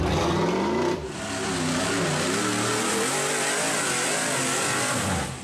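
Rock bouncer buggy's engine revving hard under load as it climbs a near-vertical dirt wall. The pitch climbs steadily for about a second, then after a sudden change it swings up and down repeatedly as the throttle is worked.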